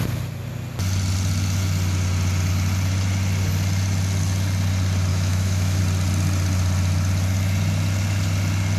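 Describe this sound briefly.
International 806 tractor's six-cylinder engine running steadily under load, pulling and driving a forage harvester chopping corn.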